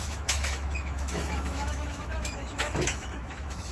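A large metal frame clanking and knocking several times as it is tipped out of the back of a van, over a steady low rumble.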